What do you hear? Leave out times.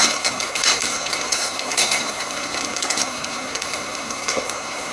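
Scattered light clicks and crinkles of a disposable aluminium foil pan being handled as cheese slices are laid and pressed onto macaroni and cheese.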